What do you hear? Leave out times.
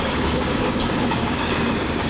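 Heavy diesel earthmoving machinery runs steadily.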